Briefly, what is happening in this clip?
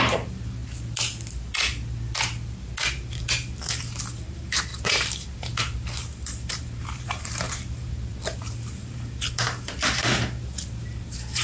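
Pink glitter slime peeling away from a plastic container and being pulled and stretched by hand.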